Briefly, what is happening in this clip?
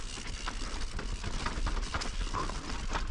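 Privateer 161 enduro mountain bike descending a wet, rough trail: tyres rolling and crackling over dirt, roots and rocks, with chain and frame rattling throughout over a steady low rumble.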